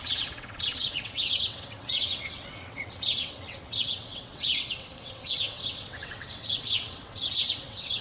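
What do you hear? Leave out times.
Dawn chorus of several songbirds.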